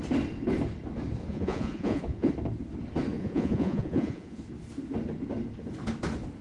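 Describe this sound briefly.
JR East 701 series electric train running, heard from inside the car: a steady rumble with a run of sharp, irregular wheel clacks over rail joints and points.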